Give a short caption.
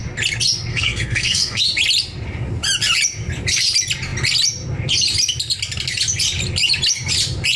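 A flock of caged lovebirds chirping and squawking: a dense, near-continuous stream of rapid, shrill calls from several birds at once.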